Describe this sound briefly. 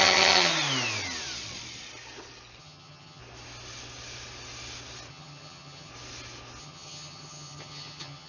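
Dewalt DWE6423K 5-inch random orbit sander running on wooden boards.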